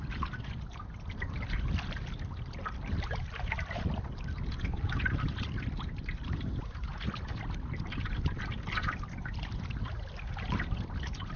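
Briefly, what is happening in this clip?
Water trickling and splashing against a moving canoe in small, irregular splashes, over a steady low rumble.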